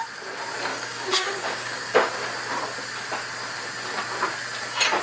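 A few sharp metallic clanks, three in all, as steel bar pieces are picked up and set down at the workbench and vise, over a steady background hiss.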